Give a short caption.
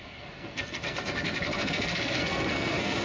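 Sulzer 12LDA28 diesel engine of a Romanian 060-DA (LDE2100) locomotive starting up.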